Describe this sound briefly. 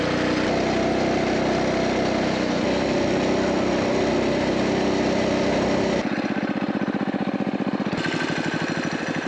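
HiSun 196cc single-cylinder engine on a mini bike with a Mikuni VM22 clone carburetor, pulling hard on a ride, its pitch slowly climbing as the bike reaches about 41 mph.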